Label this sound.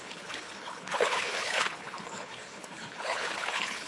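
water splashing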